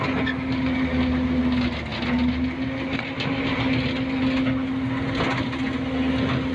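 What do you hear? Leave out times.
Excavator's diesel engine and hydraulics working under load, heard from inside the operator's cab: a steady hum that dips out briefly now and then, with scattered knocks and clatter of stones being dug and loaded.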